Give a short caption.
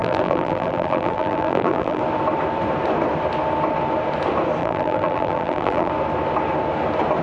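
Aizu Railway 6050 series electric train running at steady speed, heard from inside the passenger car: a continuous running rumble with a steady whine and occasional clicks from the wheels over the rails.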